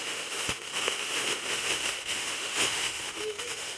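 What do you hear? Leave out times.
Thin clear plastic bakery bag crinkling and rustling as hands open it around a croquette.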